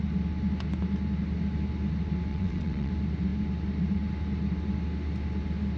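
Steady low hum inside an airliner cabin on the ground, from the aircraft's running systems and air conditioning, with a faint steady whine. A few light clicks sound about half a second in and again near the end.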